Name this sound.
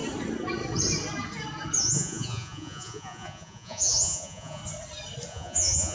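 bird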